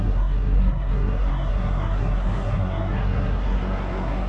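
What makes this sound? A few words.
truck engine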